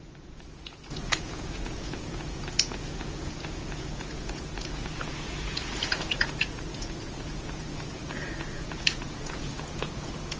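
Newborn kitten suckling milk from a nursing bottle, making soft wet sucking and smacking clicks at an uneven pace.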